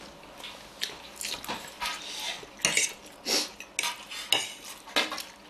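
Forks clinking and scraping against plates at irregular moments while several people eat noodles and dumplings, mixed with eating sounds.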